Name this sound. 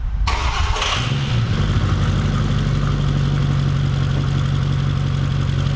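diesel truck engine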